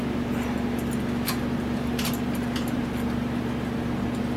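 A few faint metal clicks from an open-end wrench working a carburetor mounting bolt, over a steady background hum.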